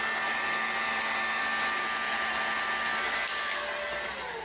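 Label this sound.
heat gun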